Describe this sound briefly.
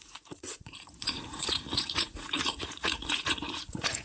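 Close-miked chewing and biting of a fried egg on a cheese-topped meat patty, wet and squishy with small crunches. It comes in two long bouts.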